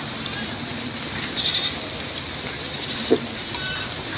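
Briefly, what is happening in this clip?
A herd of Boer goats bleating, a few short high calls over a steady outdoor hiss.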